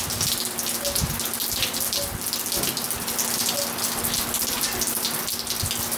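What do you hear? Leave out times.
Rain falling on a pool and patio, a dense steady patter of drops and drips with water splashing.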